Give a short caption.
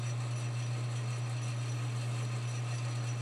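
Metal lathe running steadily under power feed, the motor and gear train giving a constant hum while the chuck spins a workpiece during a truing cut.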